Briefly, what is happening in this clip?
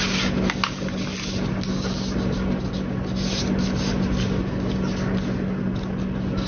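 Origami paper being folded and creased by hand on a tabletop: soft rustling, scraping and small crinkly clicks as the folds are pressed down, over a faint steady low hum.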